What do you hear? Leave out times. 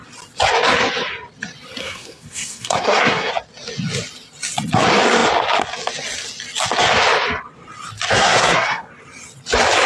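Hands scooping dry red dirt and letting it pour back into a plastic tub.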